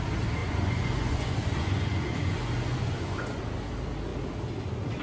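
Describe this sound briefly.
Metal ladles clinking against iron kadhais.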